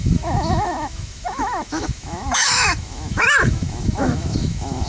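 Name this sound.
puppy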